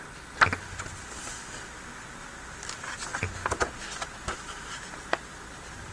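Paper pages of a thick auction catalog being turned by hand: scattered rustles and flicks, the sharpest about half a second in, over a steady background hiss.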